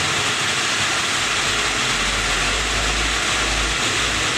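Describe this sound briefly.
A steady, even hiss with a faint low rumble that comes and goes.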